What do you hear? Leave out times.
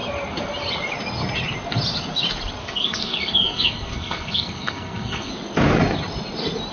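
Wooden boards and a lattice panel knocking and clattering as they are pulled from a scrap-wood pile: a handful of sharp knocks.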